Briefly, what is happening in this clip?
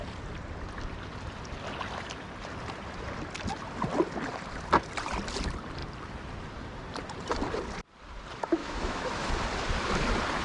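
Packraft on a calm river pool: water lapping and dripping, with scattered light splashes from the paddle.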